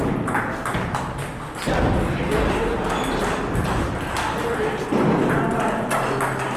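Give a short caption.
Table tennis balls clicking again and again off paddles and tables during rallies, with the knocks coming from several tables at once in a large, echoing hall. Background voices murmur underneath.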